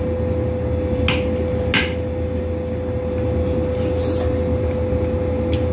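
A few sharp, isolated clicks of utensils against dishes during a meal, over a steady background hum with a faint held tone.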